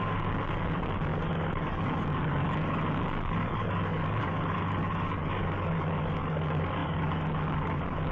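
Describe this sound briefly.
Motorcycle engine running at road speed, its note shifting a few times, under a steady rush of wind and road noise.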